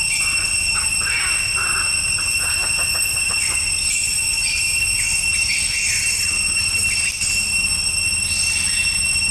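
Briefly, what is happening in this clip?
Forest ambience: a steady high-pitched drone of several even tones, with dry leaves rustling and scratching now and then.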